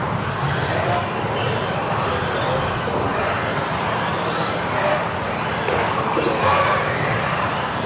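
Several electric RC off-road buggies racing round an indoor track: high-pitched motor whines that rise and fall as the cars accelerate and brake, over a steady wash of tyre and drivetrain noise echoing in a sports hall.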